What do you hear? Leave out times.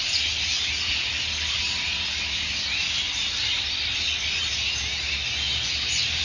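Outdoor ambience of birds chirping steadily.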